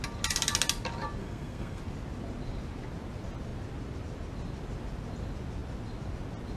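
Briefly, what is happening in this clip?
Ratchet wrench clicking in five short bursts of quick ratcheting as the bolt on an LS engine's oil pickup tube support leg is tightened toward 18 foot-pounds.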